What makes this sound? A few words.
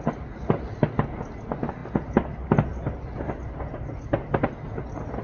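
fireworks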